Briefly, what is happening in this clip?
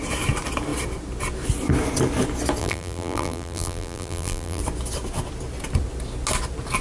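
Small wooden model-kit pieces being handled: scattered sharp clicks and short scrapes of plywood parts as a rubber O-ring is worked onto a part and keeps slipping off.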